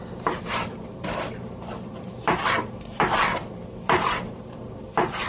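Chef's knife chopping tomato into chunks on a cutting board: about six separate knife strokes hitting the board, unevenly spaced.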